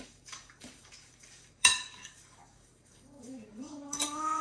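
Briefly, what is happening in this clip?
Utensils and dishes clinking and knocking, with a few sharp loud strikes.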